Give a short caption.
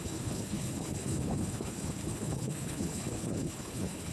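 Wind buffeting the microphone on a road ride, gusty low rumbles over road and traffic noise.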